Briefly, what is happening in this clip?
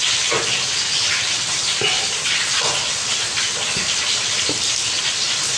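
A steady crackling hiss, with small scattered snaps as the heads are pinched off fresh flowers over a steel colander.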